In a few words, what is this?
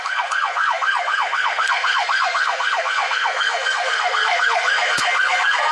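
police siren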